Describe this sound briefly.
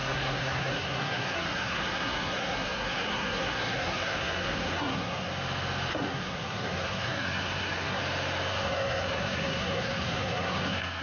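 Small tunnel locomotive running as it pulls a supply train: a steady engine hum.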